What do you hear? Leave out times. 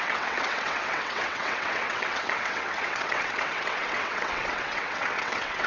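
A small audience applauding steadily.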